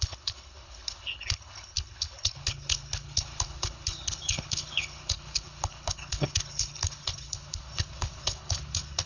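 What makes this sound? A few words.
grinding stone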